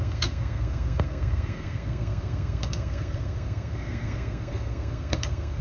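Computer mouse clicking: a couple of single clicks, then two quick double clicks, over a low steady hum.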